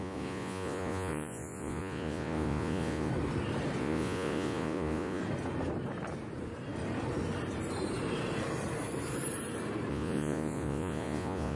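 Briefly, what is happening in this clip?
CN double-stack intermodal container train rolling past close by: a loud, steady rumble and clatter of the cars' wheels on the rails, with brief high wheel squeals a few times.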